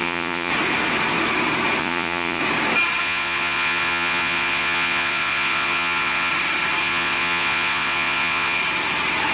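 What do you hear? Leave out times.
Sawmill band saw running steadily and cutting a long, thin board as it is fed through, with a faint high whine.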